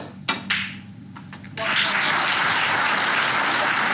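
A few faint sharp clicks, then a snooker arena audience breaks into applause a little under two seconds in and keeps clapping.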